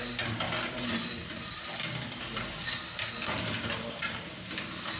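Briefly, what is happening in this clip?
Roasted coffee beans pouring from a coffee roaster's discharge chute into a clear jar: a continuous rattling patter of many small clicks.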